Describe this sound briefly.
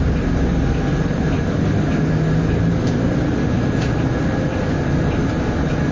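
Volvo B8RLE city bus under way, heard from inside the cabin: steady diesel engine and road rumble with scattered light rattles and clicks from the body and fittings, and a thin steady high whine throughout.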